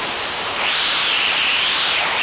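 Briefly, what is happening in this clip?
Loud rushing wind noise on a camera mounted on the tail of a Van's RV-8 in flight.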